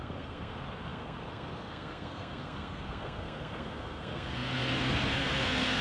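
Wind buffeting the microphone, then, about four seconds in, a loud steady hiss of steam from the open cylinder drain cocks of a steam tank locomotive as it starts, with a low steady hum beneath it.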